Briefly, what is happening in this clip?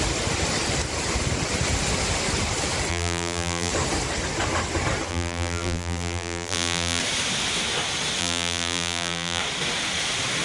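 Hurricane wind and rain: a loud, steady rush of storm noise.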